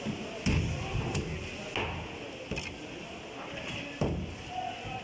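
Knife chopping through tuna sections on a plastic cutting board: about five sharp knocks, unevenly spaced, the loudest about two seconds in.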